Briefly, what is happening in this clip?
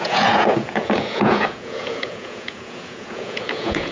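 Handling noise: a short rustle and several scattered light clicks and knocks as a grease gun's hose and metal coupler are picked up and moved about on a wooden workbench.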